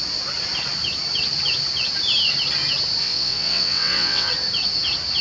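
Outdoor insect drone, steady and high-pitched, with a bird repeating short, falling chirps about four times a second in two runs with a brief gap between them.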